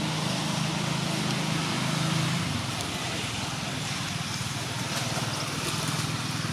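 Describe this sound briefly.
Steady low hum of a motor vehicle engine running, with an even hiss over it.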